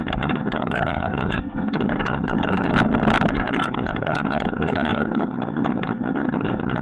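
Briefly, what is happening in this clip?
Loud, steady rushing of wind on the microphone and rattling of a bike-mounted camera as a mountain bike rolls over a dirt forest trail, with frequent small knocks from bumps in the track.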